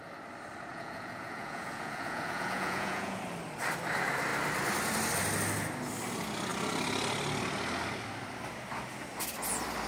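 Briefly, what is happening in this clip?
Vintage lorries' engines passing one after another in a convoy.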